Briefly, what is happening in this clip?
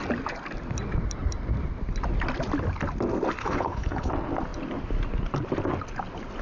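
Water splashing and sloshing in uneven bursts, with small knocks, around a small boat.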